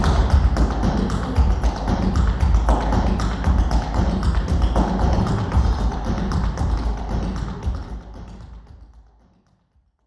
academy of performig art, stepdancer
stepdancer rehearsing in the classroom of HAMU
17 November, ~10:00